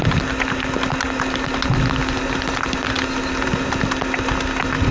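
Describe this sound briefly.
Irregular sharp clicks and crackles scattered throughout, over a steady low hum.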